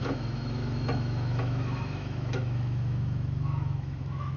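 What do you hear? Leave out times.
A steady low mechanical hum, like an engine or machine running.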